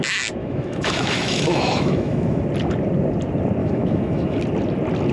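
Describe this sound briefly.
Steady wash of wind and water noise around a small fishing boat at sea.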